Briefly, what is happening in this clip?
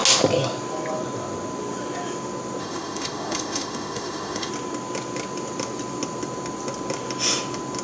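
Light clicks and ticks of a measuring cup and spice container being handled over a plastic mixing bowl.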